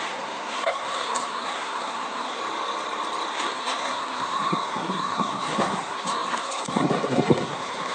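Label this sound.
arc welding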